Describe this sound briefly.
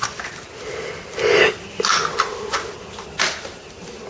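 Light handling noises in a small room.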